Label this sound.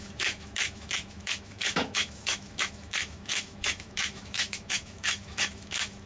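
pepper grinder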